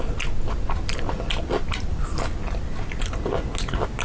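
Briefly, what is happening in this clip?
A person chewing and crunching crisp fried Indian street food, with many irregular sharp crunches.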